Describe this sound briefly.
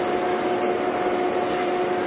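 Cable extrusion line machinery running steadily: an even mechanical noise with a constant two-note hum.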